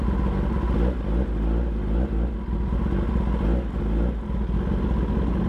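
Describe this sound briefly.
Kawasaki ZX-10R inline-four sport bike with a loud aftermarket exhaust, accelerating with the engine note rising steadily through a gear.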